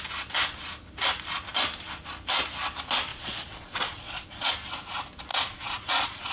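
Craft knife cutting through foam board in short, scratchy sawing strokes, about two to three a second, as the blade is worked along a curved line.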